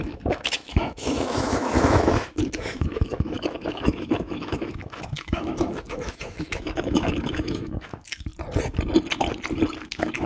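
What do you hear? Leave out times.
Close-miked eating of spicy ramyeon.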